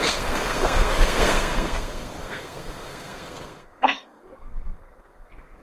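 Strong wind buffeting the camera microphone, a rushing noise with a low rumble that cuts off suddenly about three and a half seconds in as the wind is shut out. One short sharp sound follows.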